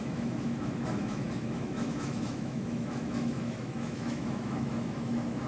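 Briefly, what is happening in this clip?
Glass elevator cab riding down with a steady hum and rumble from its drive and cab, holding one constant low tone without a break.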